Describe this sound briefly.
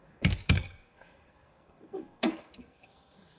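Hammer knocking on T1-11 wood siding panels.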